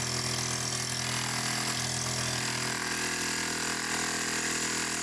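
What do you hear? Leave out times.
SCA Outback Devil 12 V direct-drive air compressor running steadily under test, with a steady high hiss of air escaping at the opened check valve instead of filling the tank.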